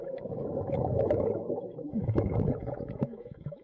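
Muffled churning and bubbling of swimming-pool water heard underwater, right after a person plunges in; it drops away a little before the end.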